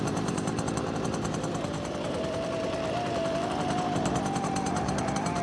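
Small two-stroke petrol engine of a half-scale RC go-kart running steadily, with a rapid, even beat of firing pulses.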